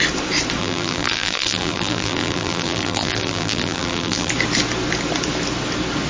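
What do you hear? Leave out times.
Long-haired kitten chewing and smacking as it eats food off chopsticks: scattered short clicks and crackles, a few louder ones, over a steady low hum.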